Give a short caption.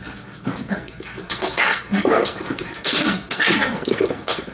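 A large poodle and a young puppy playing: short yips and barks over scuffling and paws clattering on a hardwood floor.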